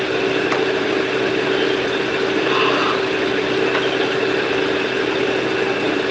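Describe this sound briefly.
Steady mechanical hum with a constant droning tone, with a few faint ticks.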